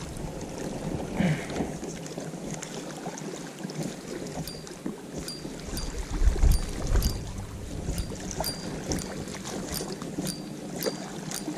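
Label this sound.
fishing reel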